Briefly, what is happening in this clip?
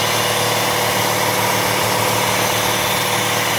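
DeWalt 60-gallon vertical stationary air compressor running steadily: its 3.7 hp electric motor drives the belt-driven, oil-lubricated pump, building pressure in the tank.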